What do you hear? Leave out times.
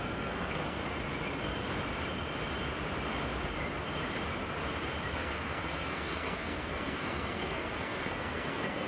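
NYC subway train running around a curve on a steel elevated structure: a steady rumble of wheels on rails.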